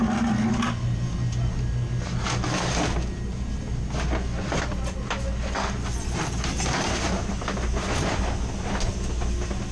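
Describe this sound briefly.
Scattered metal clicks and knocks from hands working water valves and copper piping on a water-cooled air conditioning unit, over a steady low hum.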